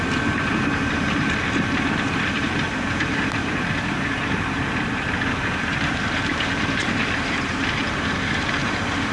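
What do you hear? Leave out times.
New Holland T7.210 tractor's six-cylinder diesel engine running steadily under load while pulling a mounted reversible plough through stubble, with a steady whine over the engine and light clinks and rattles from the plough. The sound fades slowly as the tractor moves away.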